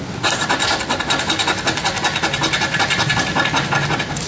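A coin scraping the coating off a scratch-off lottery ticket in fast, repeated strokes, starting about half a second in.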